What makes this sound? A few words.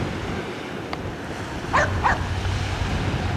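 dog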